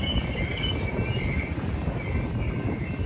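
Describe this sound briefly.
Freight train flatcars rolling past, shoved in reverse, with a steady low rumble of wheels on rail. Faint high wavering tones come and go above it.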